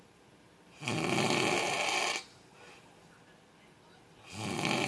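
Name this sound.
snoring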